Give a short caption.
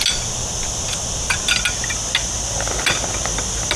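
Scattered light clicks and knocks of poles from a folding camp bed being handled and slid into its fabric carry bag, over a steady high-pitched insect buzz.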